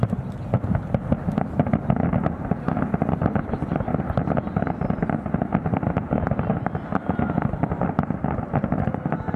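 Fireworks display: a dense, unbroken barrage of bangs and crackles.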